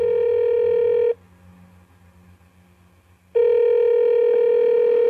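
Telephone ringback tone heard over a phone line as a call rings through: a steady tone that stops about one and a half seconds in and comes back after a gap of about two seconds.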